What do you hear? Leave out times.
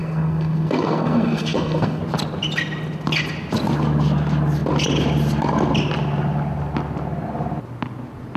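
Tennis rally on a hard court.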